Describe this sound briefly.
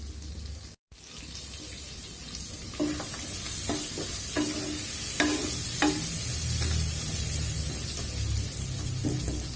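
Chopped onions and whole spices sizzling in hot oil in a frying pan. A wooden spatula stirs them, knocking against the pan in several short clusters.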